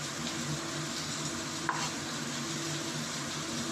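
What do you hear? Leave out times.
Kitchen knife cutting tomatoes on a plastic cutting board: a few scattered soft taps of the blade on the board.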